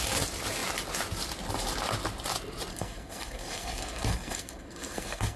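Black plastic wrapping and packing tape being torn and peeled off a cardboard box: irregular crinkling and rustling with a few sharper knocks, the loudest about four seconds in.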